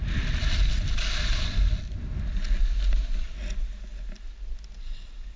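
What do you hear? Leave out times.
Wind buffeting the microphone of a helmet camera during a ski descent, a gusty low rumble, with skis hissing and scraping over packed snow in repeated bursts.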